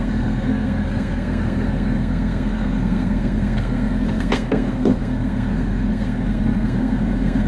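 Steady mechanical background hum, like a fan or air-conditioning unit, with two short clicks a little past halfway.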